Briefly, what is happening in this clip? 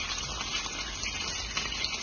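Chicken wings sizzling on a hot electric grill plate.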